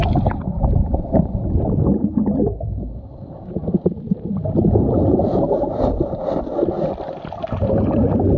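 Muffled underwater sound of bubbles from a scuba regulator and water gurgling, with many short clicks and knocks. It dips briefly about a third of the way in.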